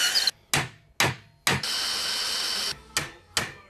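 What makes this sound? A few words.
drill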